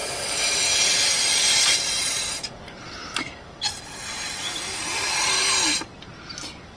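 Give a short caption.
A paintbrush rubbing and scratching on paper.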